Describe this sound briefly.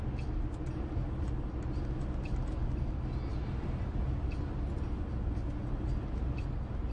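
Steady low rumble of a car's engine and tyres at road speed, heard from inside the cabin.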